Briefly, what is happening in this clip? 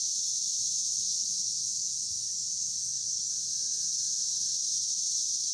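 Chorus of Brood X periodical cicadas: many males singing their mating call together as one steady, high-pitched drone that slowly swells and eases.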